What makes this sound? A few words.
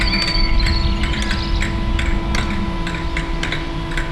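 machine hum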